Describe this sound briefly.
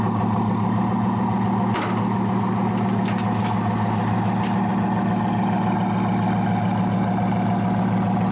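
Bugatti Veyron 16.4 Super Sport's quad-turbo W16 engine idling steadily.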